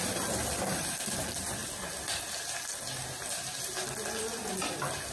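Chopped onions frying in hot oil in an aluminium pot: a steady sizzle, with a few faint clicks.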